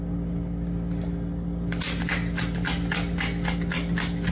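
A deck of tarot cards being shuffled by hand: a quick run of crisp card slaps, about four a second, starting about two seconds in. A steady low hum runs underneath.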